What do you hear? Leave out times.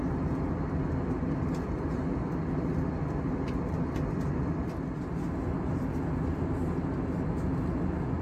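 Steady cabin noise inside an Airbus A321 in flight: an even drone of engines and airflow, heaviest in the low end.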